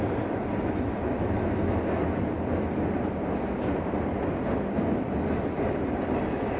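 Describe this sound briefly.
JR 201 series electric train heard from inside its motor car.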